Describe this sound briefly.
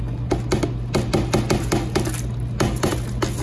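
Chopped raw cabbage being dropped and packed into a slow cooker.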